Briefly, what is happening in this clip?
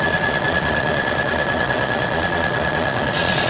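Scania R142's 14-litre V8 diesel idling with a fast, even low pulsing and a faint steady whine.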